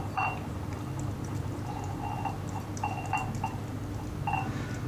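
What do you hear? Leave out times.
A cat eating from a cut-glass bowl, its paw and mouth knocking the glass.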